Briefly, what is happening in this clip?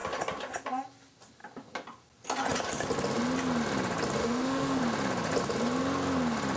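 Briggs & Stratton lawn mower engine running rough and loud.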